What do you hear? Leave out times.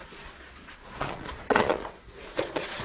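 A caver crawling through a tight rock passage: irregular scraping, rustling and knocking of clothing and gear against the rock.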